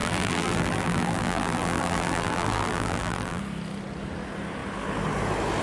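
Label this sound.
road traffic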